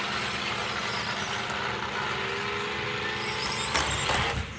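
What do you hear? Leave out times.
Small electric motor and gearbox of a 1/24-scale SCX24 RC monster truck whining as it drives on carpet, the pitch rising and falling with the throttle, with a few sharp clicks.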